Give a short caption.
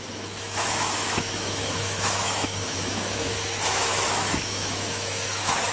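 Canister vacuum cleaner running steadily with a low hum and a high whine, its floor head pushed back and forth across the floor.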